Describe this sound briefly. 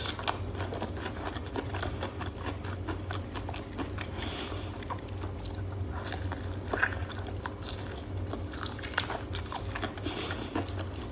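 Close-miked biting and chewing of crispy breaded fried chicken: irregular crunches of the coating and chewing, with a steady low hum underneath.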